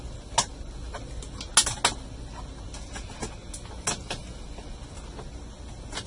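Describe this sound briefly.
HP ProBook 4420s keyboard clicking and snapping as it is pressed down and seated into the laptop's plastic deck: about eight irregular sharp clicks.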